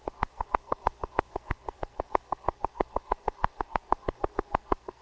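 A bird's fast heartbeat: rapid, evenly spaced pulses, about six or seven a second.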